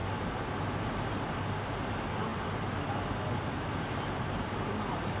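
Steady ambient background noise, an even hiss and rumble, with one short loud sound just after the start.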